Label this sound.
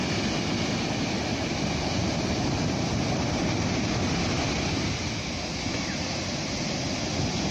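ocean waves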